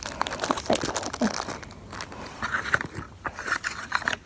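Plastic blister packaging of a die-cast toy car crackling and crinkling as it is handled, an irregular scatter of small clicks and rustles.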